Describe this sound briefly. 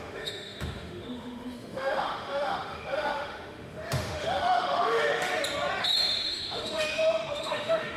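Basketball bouncing on a hardwood court, with short high sneaker squeaks and voices of players and spectators calling out, echoing in a large gym.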